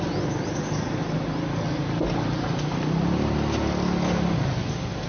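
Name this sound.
motor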